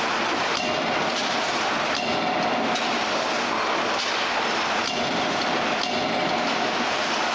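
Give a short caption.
C92K-25 CNC fully hydraulic closed-die forging hammer striking hot workpieces in its dies.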